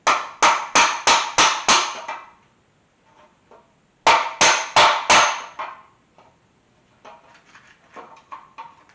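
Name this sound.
hammer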